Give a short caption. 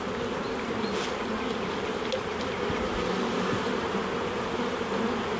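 Honey bees buzzing steadily in a dense, continuous hum around an open hive as frames are moved.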